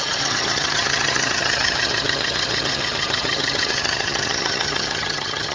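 Suzuki Swift VDi's 1.3-litre DDiS four-cylinder diesel engine coming in just after a start and then idling steadily, heard from the open bonnet.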